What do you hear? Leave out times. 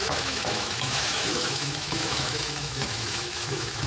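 Food sizzling steadily in oil in a pan while being stirred, with a utensil knocking against the pan several times.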